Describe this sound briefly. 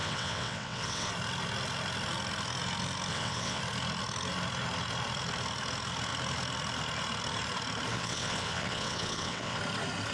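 Diesel engines of Kubota M6040SU tractors running steadily under load while pulling cultivators through dry soil. The sound grows steadily louder as a tractor comes closer.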